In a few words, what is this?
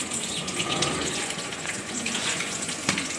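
rushing noise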